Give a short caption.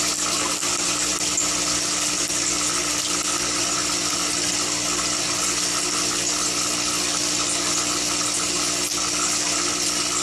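Aquarium equipment running: an air stone bubbling and filter water trickling, over a steady electric hum.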